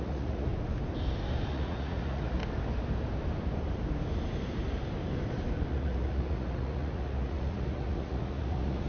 Sao Paulo, Cathedral Praca da Sé, doors open at three sides so the sounds from the streets come in